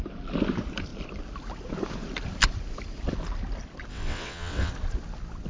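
Wind on the microphone and water around a fishing kayak, a steady low rumble, with scattered small clicks and knocks; the sharpest click comes about two and a half seconds in.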